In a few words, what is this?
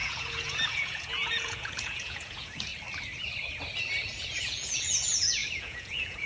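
bird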